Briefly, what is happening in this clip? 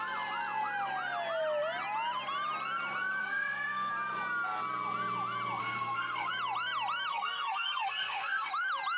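Sirens of several fire engines sounding together: slow rising and falling wails overlapping with fast yelps.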